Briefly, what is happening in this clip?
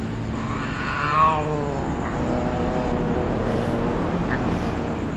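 A cat eating dry kibble from a plastic tub, with faint crunching clicks, over a steady low rumble.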